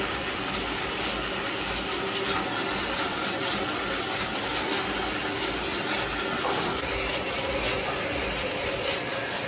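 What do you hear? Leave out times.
Floodwater rushing and churning as it pours through gaps in a sandbag barrier, a steady splashing roar, with a low steady hum underneath.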